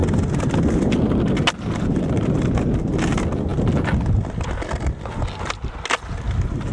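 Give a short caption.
Skateboard wheels rolling over stone paving, with sharp clacks of the board popping and landing.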